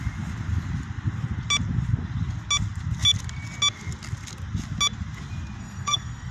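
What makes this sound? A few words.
metal detector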